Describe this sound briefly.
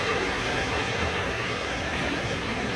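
Boeing 777-300ER's GE90 turbofan engines whining steadily at low taxi thrust.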